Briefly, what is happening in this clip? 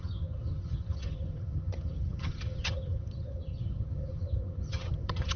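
Footsteps on brick paving and loose gravel.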